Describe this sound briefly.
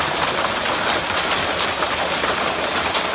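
Hailstorm: a dense, loud clatter of hailstones pelting the ground and nearby surfaces, driven by strong wind.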